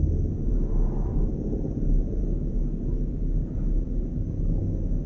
Silverstone Circuit, Towcester, UK - 600cc mbikes slowed down ...
British Motorcycle Grand Prix ... 600cc second practice ... recorder has options to scrub the speed of the track ... these are the bikes at 1/8 x ...